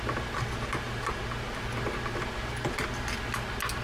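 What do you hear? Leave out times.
Scattered small metallic clicks and ticks, about seven, irregularly spaced, as a screwdriver works a long screw loose inside a Shimano Calcutta 400 reel's metal frame.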